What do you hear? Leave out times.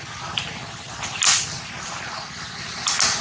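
A rubber balloon handled by a macaque's hands, giving a handful of short sharp snaps.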